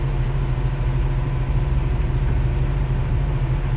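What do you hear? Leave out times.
Heavy diesel engine drone heard from inside a truck cab while the truck is towed through deep mud.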